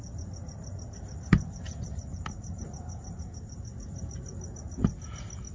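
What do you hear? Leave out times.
Razor blade working through a plastic bumper cover, giving a few sharp clicks.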